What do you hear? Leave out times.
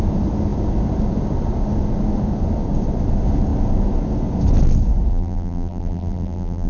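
Steady road and engine noise from a moving car.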